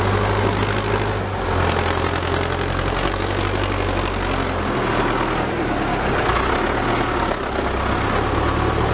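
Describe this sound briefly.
Farm tractor engine running steadily under load as its front dozer blade pushes soil, with a deep, even rumble. The engine note shifts a few times as the load changes.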